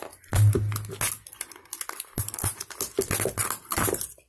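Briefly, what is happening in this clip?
Clear plastic shrink wrap being cut and torn off a small cardboard box: scattered crinkles and sharp clicks.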